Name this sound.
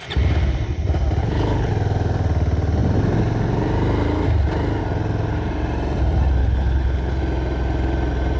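motorcycle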